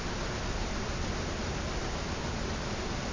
Kiekebuscher Spreewehr, Cottbus - river Spree weir noise and rythmic pattern
weir noise at the river Spree, the construction and water flow create a rythmic pattern
(Sony PCM D50, Primo EM172)
Cottbus - Chóśebuz, Brandenburg, Deutschland, 24 August 2019